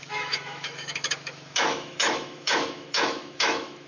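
Small sledgehammer striking a wrench on the screw of a C-press ball joint press: a few light metal clinks, then five sharp ringing blows about half a second apart. The blows are hammering the press screw around against a ball joint stuck fast in the cast-iron steering knuckle.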